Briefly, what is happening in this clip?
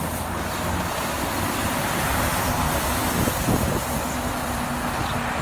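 Heavy diesel trucks and cars passing on a highway: engines droning under tyre noise, growing louder and fading as each vehicle goes by.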